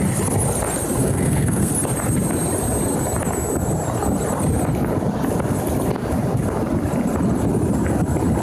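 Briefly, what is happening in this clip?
Steady rumble of a vehicle driving at speed, with wind buffeting the microphone; a faint high whine sits above it for stretches.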